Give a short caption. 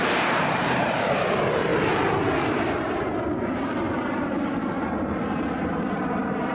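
Babur cruise missile in flight just after launch.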